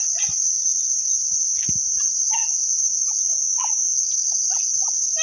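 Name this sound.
chicken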